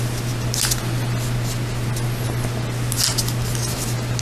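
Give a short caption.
Hands working soft polymer clay onto a wooden skewer over a ceramic tile.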